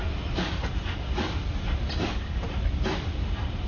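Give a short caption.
Steam-hauled passenger train heard from a carriage window: wheels clacking in a steady rhythm over rail joints, with a hiss of steam.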